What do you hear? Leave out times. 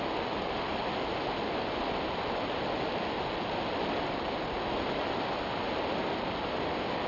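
Steady wind rushing over the microphone of a camera riding on a model paraglider in flight, an even noise with no motor tone.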